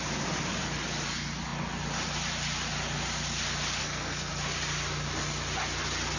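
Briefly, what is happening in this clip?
Pressure washer running.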